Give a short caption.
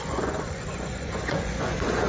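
A motor vehicle passing by.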